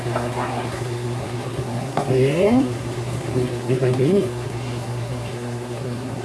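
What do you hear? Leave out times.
A pot of vegetable soup boiling on an electric glass-top stove, bubbling steadily under a constant hum.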